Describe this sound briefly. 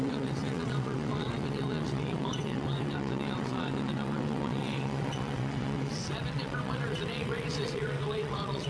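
A pack of late model stock cars running together on a short oval, their engines a steady, loud drone that rises and falls a little in pitch as they circle.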